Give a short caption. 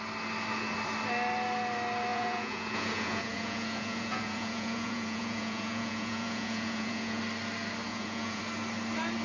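Electric countertop blender motor running steadily while blending.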